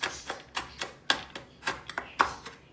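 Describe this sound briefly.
Chef's knife chopping salted roasted almonds on a wooden cutting board.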